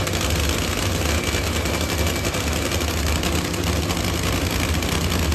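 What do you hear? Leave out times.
Nitro Funny Car's supercharged nitromethane V8 idling, a steady, rapid crackling rumble.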